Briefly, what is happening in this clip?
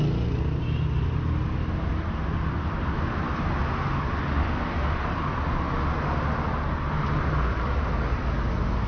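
Road traffic on a busy city street: car engines and tyres making a steady rumble.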